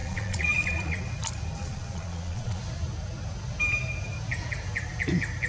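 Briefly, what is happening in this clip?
A bird calling: a few short high whistled notes.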